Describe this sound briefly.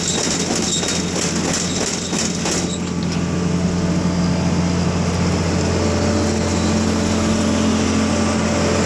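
Engines of a cotton picker and a tractor running steadily as the picker's basket dumps cotton into a boll buggy, with scattered sharp clicks and knocks from the machinery.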